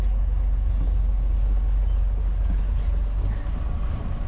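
Motor cruiser's inboard engines idling alongside the pontoon, a steady low rumble that eases briefly near the end.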